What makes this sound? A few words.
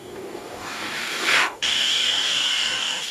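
vape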